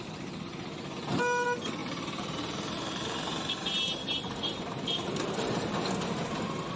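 Traffic and road noise heard from a moving rickshaw, with one vehicle horn honk about one and a half seconds in, the loudest sound. A quick run of several short, high-pitched horn beeps follows a couple of seconds later.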